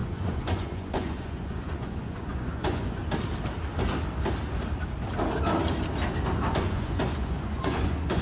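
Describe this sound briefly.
Freight cars rolling past at speed: steel wheels clicking over rail joints over a steady low rumble.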